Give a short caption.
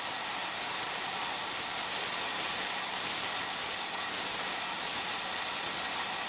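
Cut 60C plasma cutter with built-in air compressor cutting through 12 mm steel plate: a steady, loud hiss of the arc and air jet, with a faint steady hum underneath.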